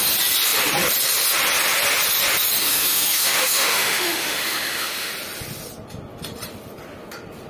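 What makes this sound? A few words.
power tool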